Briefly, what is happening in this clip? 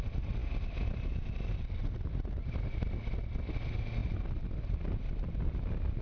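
Motorcycle riding at steady speed, a constant rumble of wind on the microphone mixed with the engine, and a faint high whine that wavers up and down.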